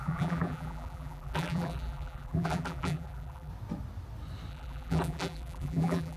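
Irregular soft knocks and thumps of footsteps on wooden terrace decking, over a low steady hum.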